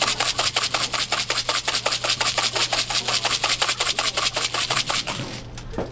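Chocolate chips rattling in a handheld shaker that is shaken rapidly over a waffle, about seven shakes a second, stopping about five and a half seconds in. A steady low hum lies underneath.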